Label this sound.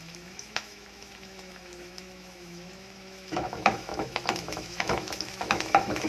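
frying food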